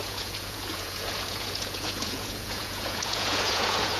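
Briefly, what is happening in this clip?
Small waves washing against a rocky shore.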